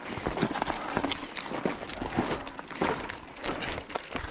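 Footsteps crunching on a stony trail, with the light rattle and knock of a mountain bike being pushed uphill over rocks. The crunches come irregularly, a few each second.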